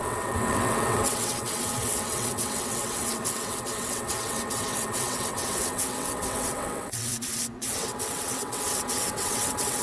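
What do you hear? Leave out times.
Compressed-air gravity-feed paint spray gun hissing as it sprays paint. The hiss stops and starts again several times as the trigger is released and pulled.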